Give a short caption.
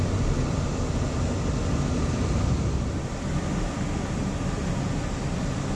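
Road and engine noise inside a moving car: a steady low rumble with tyre hiss.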